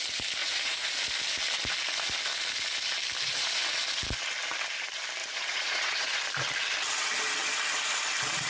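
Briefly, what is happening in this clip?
Cauliflower florets frying in hot mustard oil in an aluminium kadai: a loud, steady sizzle with a metal spatula scraping and clicking against the pan as they are stirred.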